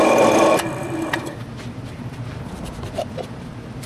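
Drill press running with a steady whine while its bit cuts into an aluminum flat bar; it stops suddenly about a second in. After that come a few faint clicks.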